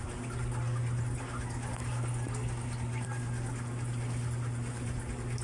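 Steady low hum over an even background hiss, with a faint click about two seconds in.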